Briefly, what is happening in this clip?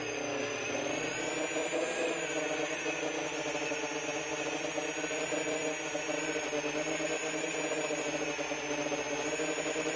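10-inch FPV quadcopter's motors and propellers whirring steadily, recorded onboard by the drone's own camera unit; the pitch wavers slightly up and down as the throttle changes.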